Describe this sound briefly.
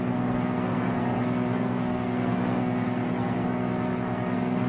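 The diesel engine of a stationary Hitachi RHN diesel railcar runs at raised revs with a loud, steady exhaust drone. It is running up to charge the air brake system for a brake test.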